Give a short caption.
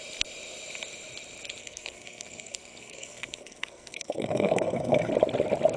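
Scuba diver breathing through a regulator underwater: three long bursts of exhaled bubbles crackling and gurgling, with a quieter hissing inhalation through the regulator between them.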